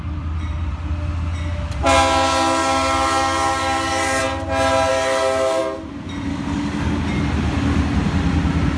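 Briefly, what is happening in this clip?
Diesel freight locomotive's multi-chime air horn sounding for a grade crossing in three blasts.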